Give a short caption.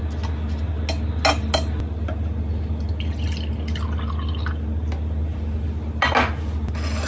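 Light kitchen clatter of tableware over a steady low hum.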